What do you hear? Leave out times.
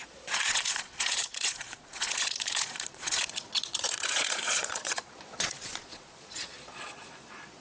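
Plastic zip bag crinkling as crushed Oreo crumbs are shaken out into a paper-lined cake pan and pressed down. Later, a knife chops a white chocolate bar on a wooden cutting board in a quick run of sharp cuts.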